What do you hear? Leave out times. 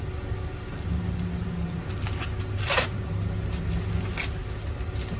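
Corn husks tearing and snapping as an ear of corn is shucked by hand: a few short, crisp rips.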